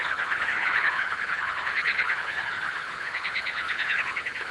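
Chorus of frogs calling from a pond: a steady trilling din, with bursts of rapid pulsed trills about two seconds in and again between three and four seconds.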